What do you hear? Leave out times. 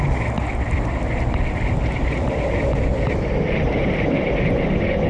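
Wind buffeting the microphone: a steady low rumble with a few faint clicks.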